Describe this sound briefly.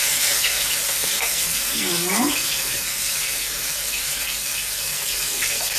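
Onions going into hot olive oil in a frying pan and sizzling steadily as they are stirred with a spatula.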